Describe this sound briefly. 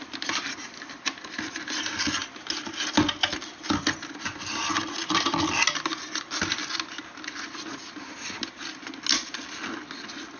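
Hand-handling noise of a clear plastic bottle and wooden skewers being bound together with cord: the plastic rubs and crinkles, with sharp taps and clicks.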